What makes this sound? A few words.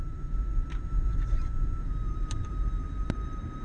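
car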